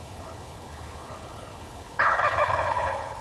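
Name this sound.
wild turkey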